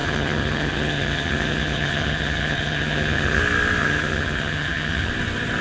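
Yamaha MT-15's single-cylinder engine running at fairly steady revs while the motorcycle is ridden.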